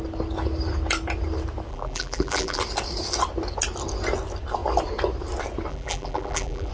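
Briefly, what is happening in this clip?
A man chewing a mouthful of gwamegi wrapped in cabbage and laver: faint, frequent wet clicks and smacks of chewing, over a low steady hum.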